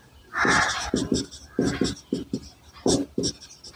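Marker pen writing on a whiteboard: a run of short, faint strokes as letters are written one after another.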